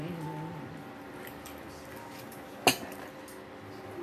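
Restaurant table sounds: a faint voice in the background in the first second, then a single sharp clink of tableware about three seconds in.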